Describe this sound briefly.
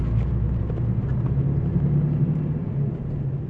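Scania 113 truck's diesel engine running under way, a low steady drone heard inside the cab.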